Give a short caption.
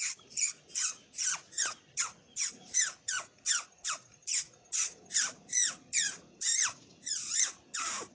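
Black-tufted marmoset calling.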